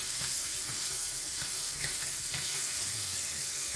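Diced pork frying in a nonstick skillet, a steady, loud sizzle as its fat renders down. A spatula scrapes through the pieces now and then.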